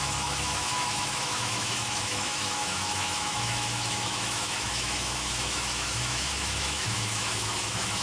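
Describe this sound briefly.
Steady running water from an aquarium's circulation.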